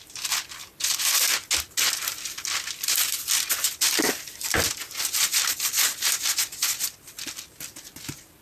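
Baking paper crinkling and rustling under the hands while sticky, olive-oiled ciabatta dough is stretched and folded on it, in irregular short bursts that thin out near the end.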